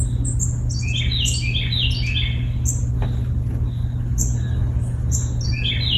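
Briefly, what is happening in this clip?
Birdsong.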